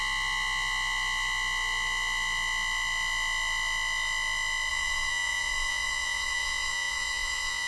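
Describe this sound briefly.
Pickup-coil recording of a Class 333 EMU's Siemens SIBAS 32 IGBT VVVF traction inverter: a steady whine from its 1 kHz asynchronous PWM carrier.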